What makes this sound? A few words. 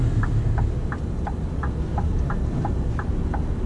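turn signal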